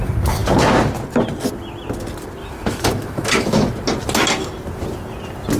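Irregular knocks and scuffs, about half a dozen over a few seconds, from someone moving low across concrete stadium steps littered with broken plastic seats.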